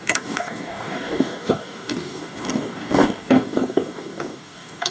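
Scattered clicks and light scrapes of metal moped-engine parts being handled as the piston is set down onto an aluminium spacer block resting on the crankcase, with two louder knocks a little past the middle.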